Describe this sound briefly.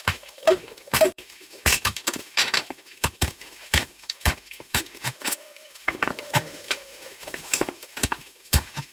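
Machetes chopping and knocking into hollow bamboo poles.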